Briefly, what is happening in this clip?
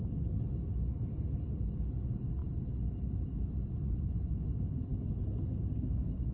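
Freight train hauled by two Hector Rail electric locomotives passing on the next track, heard from inside a stationary passenger train as a steady low rumble of wheels and wagons.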